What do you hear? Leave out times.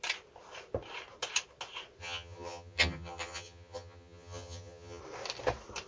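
Scattered light clicks and taps, irregular and faint, of small metal turbine parts such as a bearing and shaft being handled and fitted together, with a few slightly heavier knocks.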